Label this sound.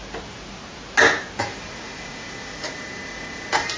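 CD-ROM drive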